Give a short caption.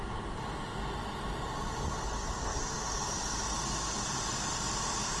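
Paint spray gun hissing with compressed air as clear coat is sprayed, over a steady low rumble.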